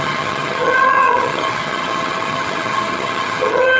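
Domestic cat meowing twice, faintly, each call about half a second long and rising then falling in pitch, one about a second in and one near the end. The cat is calling, which the owner takes as calling about another cat.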